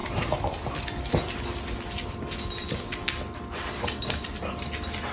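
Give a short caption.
A dog's claws clicking and tapping faintly and irregularly on a hardwood floor as it moves about searching, over a faint steady hum.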